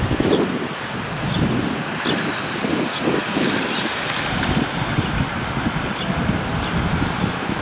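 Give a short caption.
Wind buffeting the camera's microphone: an uneven, gusting low rumble that rises and falls throughout.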